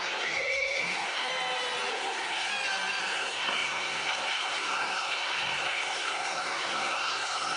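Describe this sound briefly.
A few light knocks.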